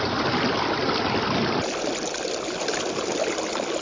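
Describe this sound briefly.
Small stream of water splashing steadily over rocks.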